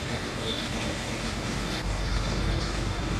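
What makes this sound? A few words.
garbage truck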